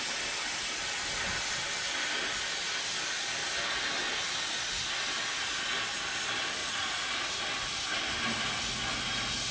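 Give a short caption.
Oxy-fuel cutting torch blowing its oxygen jet through the steel of a loader bucket.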